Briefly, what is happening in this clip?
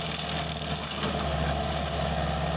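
Caterpillar 299C compact track loader's diesel engine running steadily under load while driving a forestry mower head through brush. The reverse alarm beeps in several short runs as the machine backs up.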